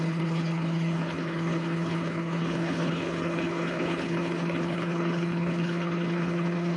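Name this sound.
key cutting machine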